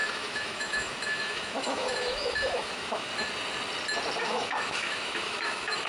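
A goat bleating faintly once, a wavering call about one and a half seconds in, over faint, high, evenly repeated chirps. A few sharp clicks come in the second half.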